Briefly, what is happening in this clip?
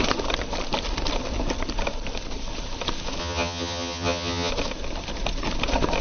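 Mountain bike being ridden down a wet, rooty forest trail, picked up by an action camera: constant rattling and clicking from the bike over the rough ground, with a low rumble underneath.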